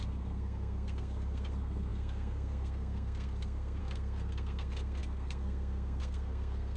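Cessna 172's piston engine and propeller running steadily, a deep drone heard from inside the cockpit, with scattered light clicks over it.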